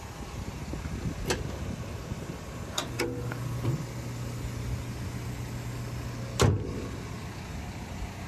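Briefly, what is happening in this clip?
The push-button latch on a Cat 320 excavator's DEF-tank side access door clicks as it is pressed and pops free.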